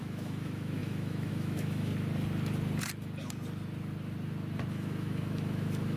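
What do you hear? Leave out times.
Steady low mechanical hum, like a running engine or motor, with a few scattered sharp clicks.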